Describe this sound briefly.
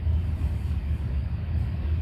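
Light-rail tram pulling into a platform stop and slowing down, a steady low rumble with a whine that falls slowly in pitch as it brakes.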